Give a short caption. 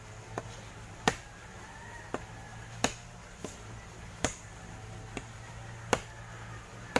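Machete blows chopping into a wooden branch.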